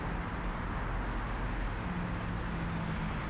Soundscapes > Urban
250327 2880 FR Subway and walk from suburbs to Paris
Taking subway and walking, from suburbs to Paris, France (binaural, please use headset for 3D effects). First, I’m walking on the way for the train station. One can hear some other people walking and chatting around me, with the noise of traffic from the surroundings in the background. Then, at about #1:50, I’m approaching and coming into the train station. One can hear more people walking and chatting, as well as the beeps and noise of the ticket gates, then the atmosphere of the platform. At #4:10, the Metro (subway) is approaching, then I’ll come in, while a warning announcement about pickpockets is broadcasted. During the travel, one can hear people chatting, train doors opening and closing at each station, and some announcements. At #11:40, I’ll exit from the train, at Charles de Gaulle – Etoile Station, then I’ll walk through the long corridors of this underground station for about 6 minutes.